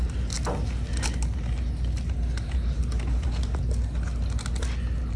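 Scattered small clicks and taps from handling a mousetrap car as it is reset and wound up, over a steady low hum.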